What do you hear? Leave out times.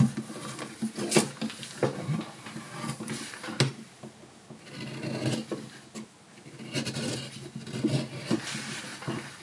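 Long-handled gouge hollowing the bowl of a wooden spoon.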